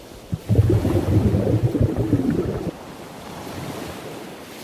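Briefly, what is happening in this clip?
Ocean surf: waves washing in and drawing back.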